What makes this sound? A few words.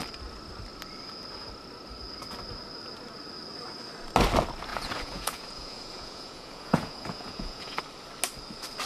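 insects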